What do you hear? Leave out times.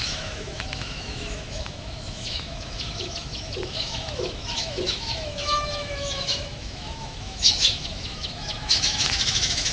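Birds chirping and calling outdoors, with many short high clicks and a few wavering, falling calls.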